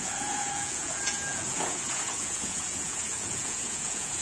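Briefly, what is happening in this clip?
Steady rush of water in a shallow fish tank, with light splashing from legs wading and a hand net scooping a rohu fish out of the water.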